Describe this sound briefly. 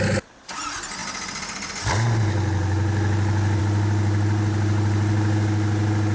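Koenigsegg twin-turbo V8 idling.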